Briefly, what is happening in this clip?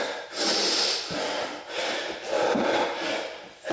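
Heavy breathing of a man doing burpees, with repeated thuds of bare hands and feet landing on a floor mat at each rep.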